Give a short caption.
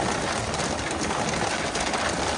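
A fishing boat's engine running steadily under a continuous rushing noise.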